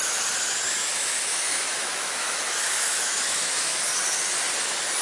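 Pack of electric RC sprint cars with 13.5-turn brushless motors racing: high motor whines that rise and fall in pitch as the cars accelerate and lift, over a steady hiss.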